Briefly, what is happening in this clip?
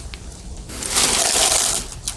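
Crunching and rustling of footsteps and movement over broken floorboards and debris.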